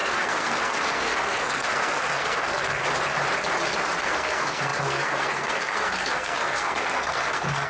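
An audience applauding steadily, the clapping slowly fading.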